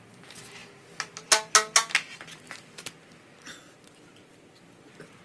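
A quick run of about five sharp, ringing clacks about one and a half seconds in, then a few lighter knocks, as PVC pipe fittings and a can of PVC cement are handled.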